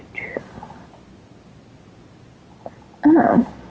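Only a woman's voice: soft whispering under her breath, then a short voiced murmur a little after three seconds in.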